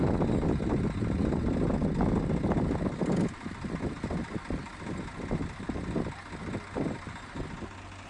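Swaraj 855 FE tractor's diesel engine working hard as it hauls two trailers loaded with sugarcane. The engine is loud for about four seconds, then drops quieter and runs unevenly, with irregular knocks.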